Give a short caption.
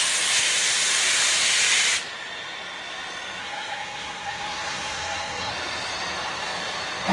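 Steam locomotive blowing off a loud hiss of steam.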